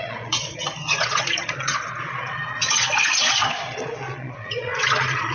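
Water poured from a steel measuring cup into a large, nearly empty metal pot, splashing onto the pot's bottom in separate pours with short pauses between them.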